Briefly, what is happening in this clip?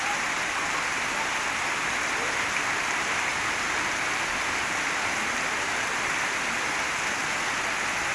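Heavy rain pouring onto a paved street, a steady dense hiss.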